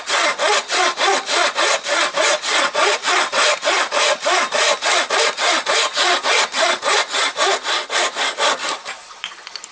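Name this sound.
hand saw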